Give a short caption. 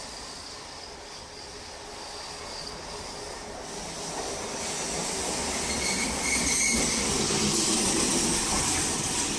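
Keifuku (Randen) tram approaching and pulling into the station, growing louder.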